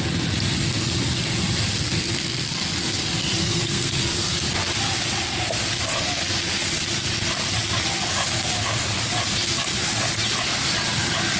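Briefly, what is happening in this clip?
Prawns sizzling on a hot stone slab over charcoal, a steady hiss.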